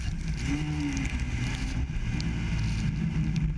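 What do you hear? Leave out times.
Biland SA250 kart's four-stroke engine, heard close up from onboard, revving hard.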